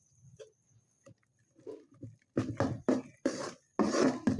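Steel spoon stirring thick, fermented idli batter in an aluminium pot to mix in the salt: wet slaps and scrapes against the pot. After a quiet start there is a quick run of strokes, about three a second, from about halfway in.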